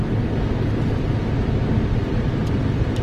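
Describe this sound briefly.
Car driving steadily along a country road, heard from inside the cabin: an even engine hum with tyre and road noise.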